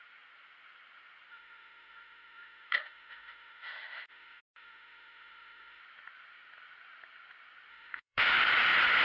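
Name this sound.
noise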